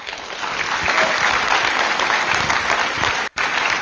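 Audience applause, many hands clapping in a dense, even patter that swells over the first second and then holds, with a split-second cutout about three and a half seconds in.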